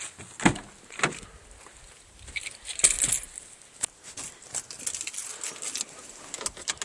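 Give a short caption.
Scattered clicks and rattles.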